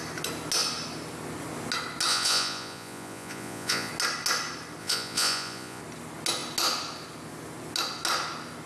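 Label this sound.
hammer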